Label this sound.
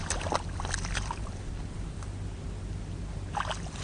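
water splashing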